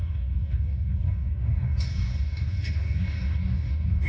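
Loud, steady low rumble of heavy bass from an arena sound system. A sharp click comes about two seconds in and another just before three seconds.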